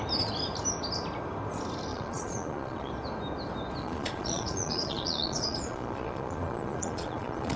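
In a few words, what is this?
songbird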